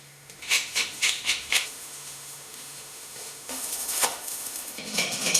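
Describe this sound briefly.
Kitchen utensils clinking at the stove: a quick run of about six sharp clicks of a spoon against a bowl and pan.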